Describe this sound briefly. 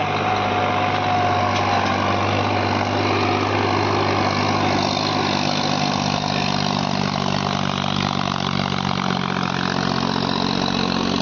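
Tractor diesel engine running steadily at constant speed while pulling a 9x9 disc harrow through ploughed soil, its note holding without dropping under the load.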